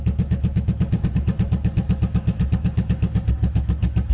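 Yamaha V-twin cruiser idling through open Cobra straight-through exhaust pipes with no dB-killer baffles fitted. It gives a loud, steady, even beat of about ten pulses a second.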